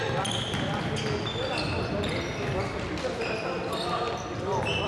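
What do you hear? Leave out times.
Futsal being played on a wooden sports-hall floor: the ball being kicked and bouncing, shoes squeaking, and players calling out to each other, all echoing in the large hall.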